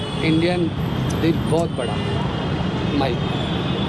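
Brief speech over a steady low rumble of street traffic.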